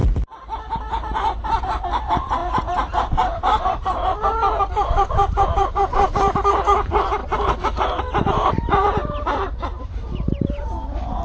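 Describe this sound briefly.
A flock of farmyard chickens clucking and calling, many short calls overlapping without a break.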